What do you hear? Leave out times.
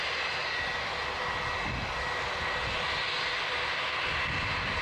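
Fairchild Dornier 328JET's two Pratt & Whitney Canada PW306B turbofans at takeoff power: a steady whine over a rumble during the takeoff roll.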